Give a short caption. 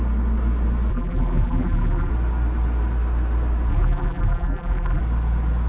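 Steady low mechanical hum and rumble inside a Ferris wheel gondola, with several faint steady tones over it and no change through the ride.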